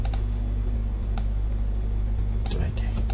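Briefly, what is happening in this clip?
Irregular clicks of a computer keyboard and mouse as the user works the software, about a dozen spread unevenly, over a steady low electrical hum.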